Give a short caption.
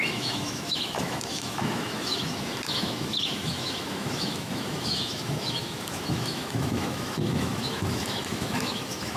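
A ridden horse cantering on soft sand arena footing: dull, muffled hoofbeats.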